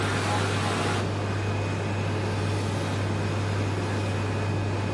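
Steady low hum of running equipment, with a soft hiss that stops about a second in.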